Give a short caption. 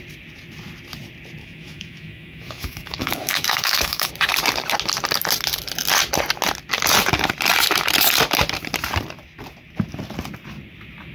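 Foil Pokémon booster pack wrappers being opened and crinkled in two long, loud stretches of crackling and tearing, with soft clicks of trading cards being flipped and handled in between.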